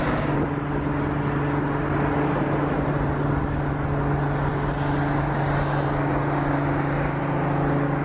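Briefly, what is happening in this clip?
Cars driving at highway speed: a steady engine drone over road and wind noise, heard from a moving car.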